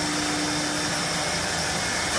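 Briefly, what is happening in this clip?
Four-spindle wood CNC router (SA-1325W) running and cutting a wood board sheet.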